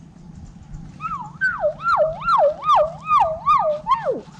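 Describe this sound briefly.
Fingers scraping and rubbing through dry soil around a large snail's shell, in quick strokes.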